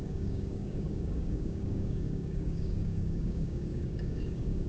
Soundscapes > Nature
Text-AeoBert-Pad-pings-14
Here are a few edits from a long recording (12 hour) of storm Bert November 2024 here in central Scotland. The sounds are both the wind swelling on the harp in addition to the rain hitting the strings of my DIY electric aeolian harp. THis is a selection of short edits that reflect the more interesting audio moments captured.
aeolian, swells, moody, storm, pings, rain